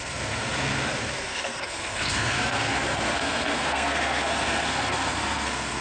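1995 Dodge Ram 1500 pickup rolling slowly on gravel: the engine runs at low revs under light throttle, and the tyres crunch on the stones. The engine note grows louder a little over one and a half seconds in, and two short ticks come near the end.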